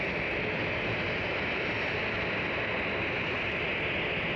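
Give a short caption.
Boeing 737-800's CFM56-7B turbofan engines running at taxi power as the airliner taxis past: a steady jet whine and rush.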